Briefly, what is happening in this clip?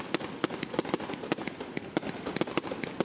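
A 100-shot consumer firework cake firing in a rapid, unbroken string of shots.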